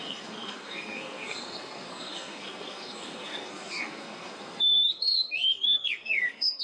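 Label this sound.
magpie-robin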